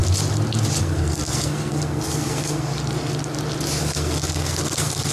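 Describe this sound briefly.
Pink plastic wide-tooth comb drawn through damp, dye-coated hair, with gloved hands handling the strands: a run of short, soft, irregular crackles over a steady low hum.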